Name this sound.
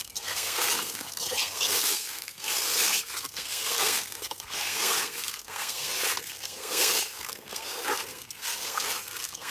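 fish rubbing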